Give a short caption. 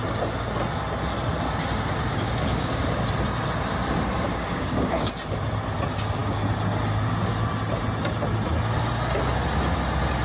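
Caterpillar D9L crawler dozer's V12 diesel engine idling steadily, with a low hum that swells and eases now and then and a few light knocks.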